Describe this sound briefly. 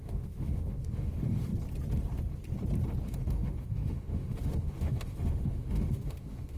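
A 4x4 driving over a rough dirt trail.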